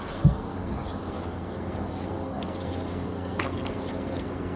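Steady low drone of distant truck and roadworks engines, with faint small-bird chirps scattered through it and one low thump about half a second in.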